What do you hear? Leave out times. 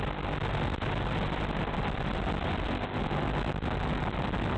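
FPV quadcopter motors and propellers buzzing loudly in flight, rising and falling with throttle.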